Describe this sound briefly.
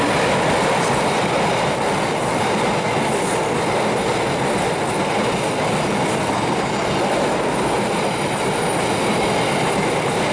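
KA Sawunggalih passenger train crossing a steel truss railway bridge: a loud, steady rumble of the coaches' wheels on the rails with some clickety-clack.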